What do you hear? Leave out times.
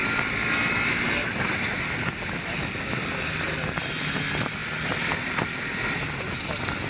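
Motorcycle ride through city traffic: steady engine, road and wind noise from the moving bike.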